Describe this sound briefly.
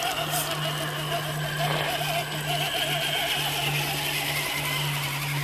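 Electric motor and gear drive of an RC scale crawler whining as it crawls through mud, the pitch wavering with the throttle, over a steady low hum.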